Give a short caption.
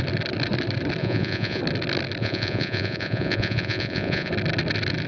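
Steady rush of wind and tyre noise from a mountain bike riding fast on a gravel road, with small ticks and crackles of gravel all the way through.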